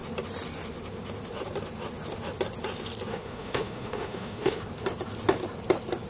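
Swarming honeybees humming, a faint steady buzz over the area, with scattered light clicks and taps through it.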